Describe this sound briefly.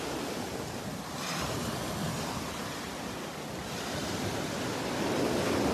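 Surf breaking on the shore and washing up the sand around a fallen dead tree.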